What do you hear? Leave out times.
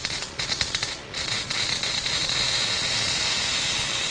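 Arc welding on a car's exhaust downpipe.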